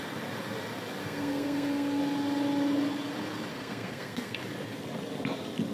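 Cola poured from a plastic bottle into a glass, fizzing, over a steady low hum. Between four and five and a half seconds in come a few sharp knocks as the glass and bottle are set down on the table.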